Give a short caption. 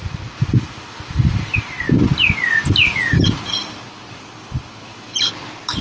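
A Sharpie marker and hand rubbing and knocking on paper while a line is drawn, in uneven low bursts. Over it, two runs of short falling chirps, a bird in the background.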